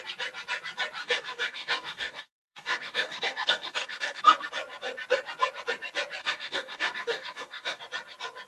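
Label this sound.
coping saw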